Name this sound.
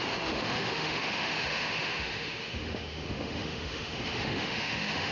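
ocean waves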